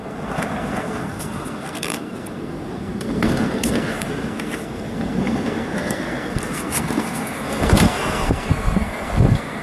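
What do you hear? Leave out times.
Gusty wind ahead of a severe thunderstorm: a steady rush of wind.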